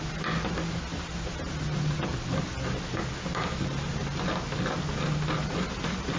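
Small clicks and ticks of a rubber-duck antenna being twisted onto its threaded connector on a clear plastic receiver case, with two sharper clicks, about half a second in and about three and a half seconds in, over a steady low hum.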